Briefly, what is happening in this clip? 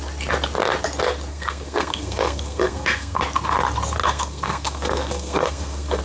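Close-miked biting and chewing of wet chalk coated in clay paste: many crisp crunches and small crackles over a steady low hum.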